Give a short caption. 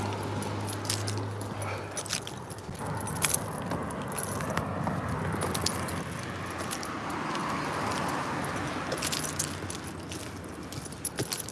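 Outdoor street sound while walking with a handheld phone: a scatter of small irregular clicks and jingles from handling and carried gear.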